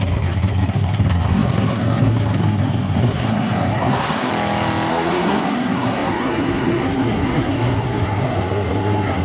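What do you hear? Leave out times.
Drag-racing Plymouth Duster with a 440 big-block V8 launching and accelerating hard down the strip. The engine climbs in pitch again and again as it runs through the gears.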